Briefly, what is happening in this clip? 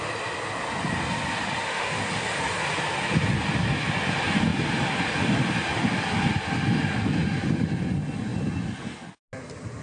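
Class 390 Pendolino electric train passing at speed over a viaduct.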